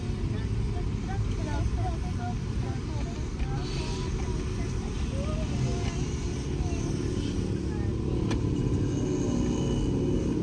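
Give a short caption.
Steady low road and engine rumble inside a moving car's cabin.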